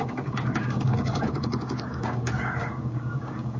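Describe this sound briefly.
Irregular small clicks and taps of hand tools and phone parts being handled during a smartphone repair, over a low steady hum.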